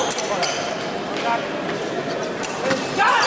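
Fencing hall between touches: scattered sharp knocks and footfalls on the piste, with voices in a large reverberant hall. A louder voice calls out about three seconds in.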